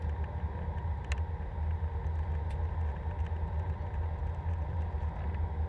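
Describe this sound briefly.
Airbus A319 cabin on final approach: a steady low rumble of engines and rushing air, with a faint steady whine.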